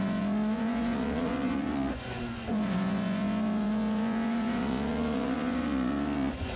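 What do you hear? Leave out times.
Toyota Dual BEAMS (3S-GE dual VVT-i) four-cylinder breathing through individual throttle bodies, heard from inside the cab under hard acceleration.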